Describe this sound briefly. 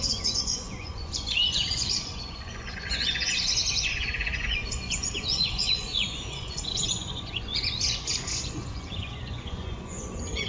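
Several birds singing and chirping at once.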